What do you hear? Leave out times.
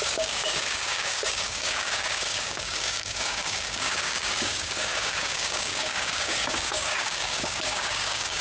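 Plastic-gloved hands mixing seasoned raw quail in a stainless steel bowl: the loose plastic gloves rustle and the wet meat squelches, with many small clicks as the birds knock against the bowl.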